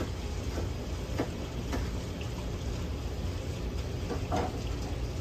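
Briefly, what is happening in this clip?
Outdoor cooking with a pot of water on the boil: a steady low rumble, with a few scattered clinks and knocks of pots and utensils.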